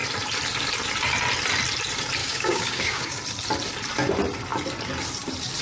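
Sliced onions sizzling in hot oil in a pot, stirred with a wooden spoon that knocks lightly against the pot a few times. The sound cuts off suddenly near the end.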